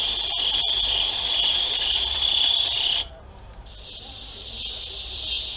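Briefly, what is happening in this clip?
A steady, high-pitched chorus of chirping insects with a fine pulsing texture.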